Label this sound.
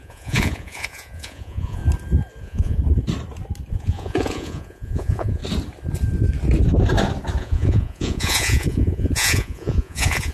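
shovel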